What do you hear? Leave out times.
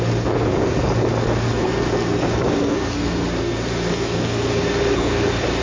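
Engines of a 15-metre polyethylene boat running steadily under way at speed, a constant low drone over the rush of the churned wake.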